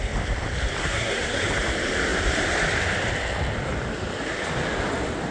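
Choppy Black Sea waves breaking and washing over a pebble beach in a steady surf that swells a little in the middle, with wind blowing on the microphone.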